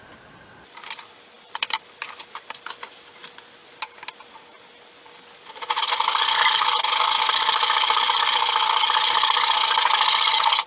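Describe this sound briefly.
Coping saw cutting soft pine, in three long runs of rapid sawing strokes separated by short pauses.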